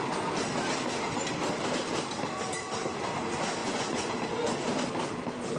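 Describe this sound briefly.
Passenger coaches rolling past close by: a steady rumble of steel wheels on rails with a rapid clickety-clack of wheels over the rail joints.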